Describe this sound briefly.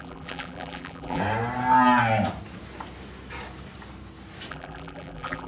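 Cows mooing.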